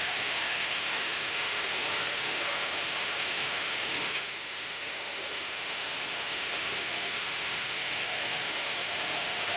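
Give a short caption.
Model electric train running on sectional track: a steady whirring rattle of its motor and wheels on the rails.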